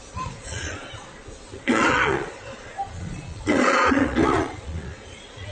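A man coughing forcefully three times, once and then twice close together, bringing up phlegm into a cloth held to his mouth. The coughing is part of a breathing exercise meant to clear mucus from the airways.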